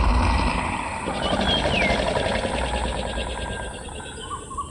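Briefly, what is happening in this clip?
Many birds chirping and trilling over a steady high hiss.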